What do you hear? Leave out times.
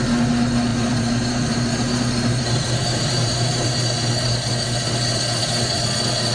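Electric powder-ice shaving machine running, its motor giving a steady low hum as it shaves a block of frozen Jersey milk into a cup.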